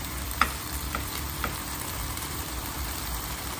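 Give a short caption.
Stir-fry of green beans, squid and shrimp sizzling steadily in a frying pan, with scattered light clicks of chopsticks against the pan as the food is turned.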